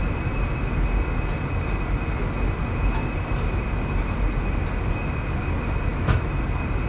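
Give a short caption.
Steady roar of a commercial kitchen's exhaust hood fans and gas burners, with a faint steady high whine over it. A few light utensil clinks.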